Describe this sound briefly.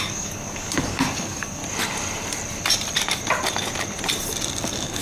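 Cutlery clinking against plates and bowls at a dinner table, in scattered sharp clicks.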